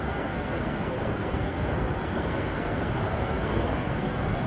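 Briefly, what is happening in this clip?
Sea waves breaking and washing over rocks along a rocky shore, a steady, unbroken rush of surf.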